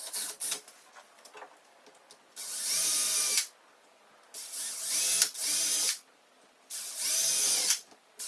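DeWalt drill boring pilot holes for hinge screws into the wooden door edge, run in several short bursts of about a second each, the motor's whine rising as it spins up at the start of each burst.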